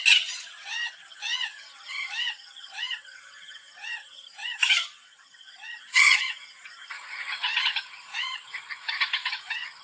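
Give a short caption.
Common moorhen calls played as a bird-hunting lure: repeated runs of rapid clicking notes mixed with louder harsh, falling calls, several birds' worth, going on throughout.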